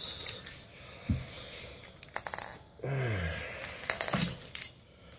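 AA batteries and a flashlight's battery carrier clicking and clinking as the batteries are fitted in, with a soft knock about a second in.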